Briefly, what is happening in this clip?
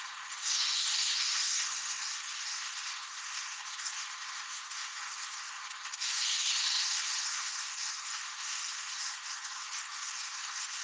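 Oxyacetylene torch flame hissing steadily while bronze brazing rod is melted into grooves in a steel plate.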